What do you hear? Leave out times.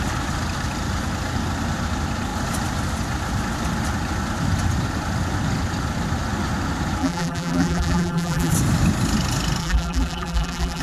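Massey Ferguson tractor's diesel engine running steadily while it drives a paddy thresher through a shaft.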